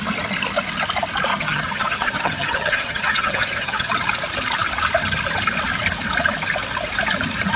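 Small creek trickling over rocks, faint and steady.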